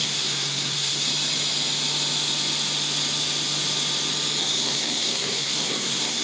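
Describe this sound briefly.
Steady running noise of a cable extrusion line: a constant motor hum under a strong high hiss.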